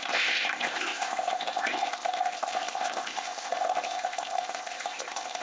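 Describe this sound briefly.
Medlar juice running and dripping through a cloth strainer bag into a basin, pouring more heavily at times.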